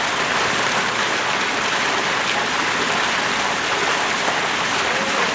United Nations Plaza A, New York, NY, USA - Small waterfall at United Nations Plaza
Sounds of water from a small waterfall at 845 United Nations Plaza.